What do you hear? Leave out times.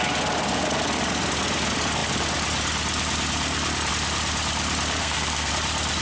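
Slingsby Firefly light aerobatic plane's piston engine idling steadily on the ground, its propeller turning, a constant low drone.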